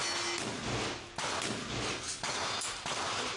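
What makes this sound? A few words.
gunshot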